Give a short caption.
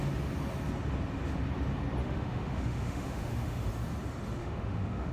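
A V set double-deck electric intercity train running into the platform and slowing.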